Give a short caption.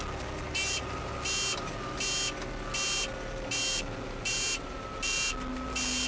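Fiatagri 100-90 tractor's diesel engine running under way, heard from the cab.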